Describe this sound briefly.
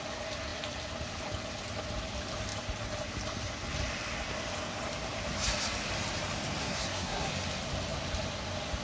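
Steady rain falling, with drops tapping and water trickling and pouring, over a faint steady hum.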